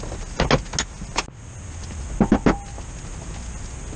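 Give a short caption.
Metal parts and hand tools clinking and knocking during the reassembly of a Midland truck air compressor: scattered sharp clicks and taps.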